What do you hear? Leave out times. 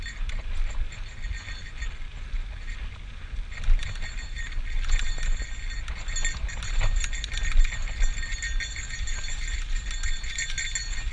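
Bicycle rattling and clicking as it rides over a rough dirt trail, with wind rumbling on the helmet or bike-mounted camera's microphone.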